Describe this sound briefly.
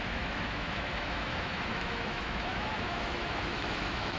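Steady, even hiss of outdoor city street ambience on wet streets, with faint voices in the background.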